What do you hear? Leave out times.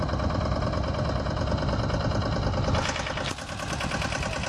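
Engines of several motorcycle-based three-wheel mini tractors (sanedo) running steadily as they drive together across a tilled field.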